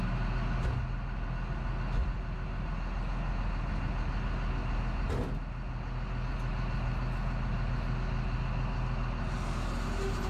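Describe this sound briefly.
Wheel loader's diesel engine idling steadily, with a few sharp clanks and knocks as the overhead door of the salt shed rolls up.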